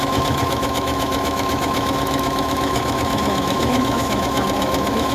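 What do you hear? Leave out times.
Brother HC1850 computerized sewing machine sewing out a lettering stitch.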